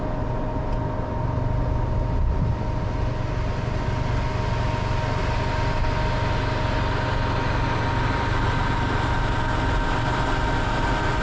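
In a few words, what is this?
car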